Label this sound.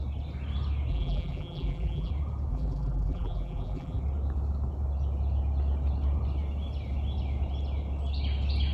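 songbird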